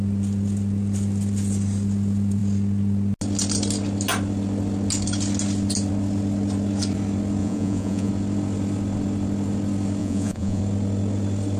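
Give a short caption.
Kitchen sounds over a steady low hum.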